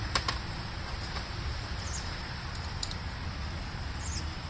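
A few light clicks of a hand tool on a leaf blower's intake-manifold bolt as it is loosened, the sharpest about half a second in. Under them is a steady low background hum with a couple of faint bird chirps.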